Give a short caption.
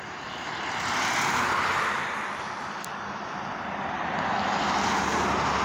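Highway traffic passing close by.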